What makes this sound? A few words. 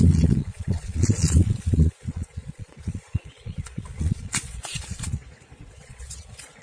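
footsteps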